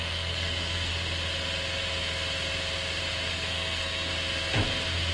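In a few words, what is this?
skid steer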